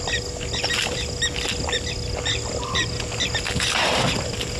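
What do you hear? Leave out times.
Night bush sounds: a steady chorus of insects trilling, with a low hum under it. Scattered sharp cracks and crunches sound close by, a dozen or so.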